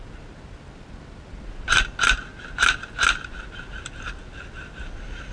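Four sharp snapping shots from an airsoft rifle fired close by, in about a second and a half, each cracking out in turn.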